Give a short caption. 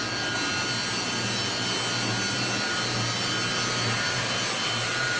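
Urschel Comitrol 2100 food processor running on test: its electric impeller and feed motors give a steady hum with several high, even whining tones over it.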